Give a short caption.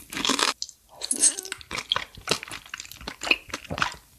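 Close-miked crunching and chewing of food: crisp bites into a crumb-coated fried snack, the crunches coming in irregular clusters with short pauses between.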